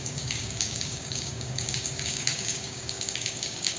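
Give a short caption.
Rainwater leaking through a car park ceiling, pouring and splashing onto a wet concrete floor as a steady spatter of drops.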